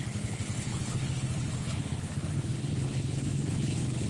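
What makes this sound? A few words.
vehicle engine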